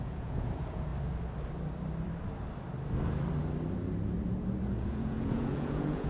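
Road traffic on a busy street: vehicle engines running, with one engine's drone growing louder about halfway through and rising in pitch in steps.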